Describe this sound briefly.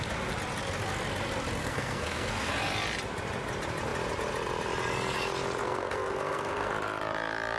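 Several two-stroke vintage Vespa scooter engines running and revving loudly.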